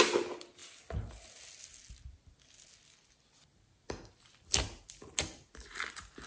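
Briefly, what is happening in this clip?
Hands folding and kneading sticky slime mixed with clay, glitter and foam beads in a glass dish. It starts nearly quiet.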